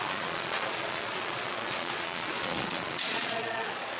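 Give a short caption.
Metal gates of a sheep-handling weigh crate clanking and sliding as lambs are worked through it, several sharp knocks over a steady hum.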